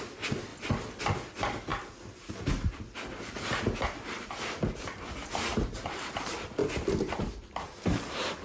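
Cardboard box and styrofoam packing blocks rubbing, scraping and knocking as an electric scooter is pulled up out of its shipping box, in irregular bumps and scuffs.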